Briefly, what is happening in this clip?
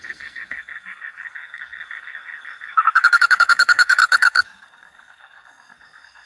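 Frog calling.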